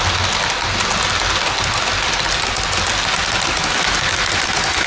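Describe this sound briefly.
HO scale model train running on KATO Unitrack: a steady, dense rattle of small metal wheels on rail.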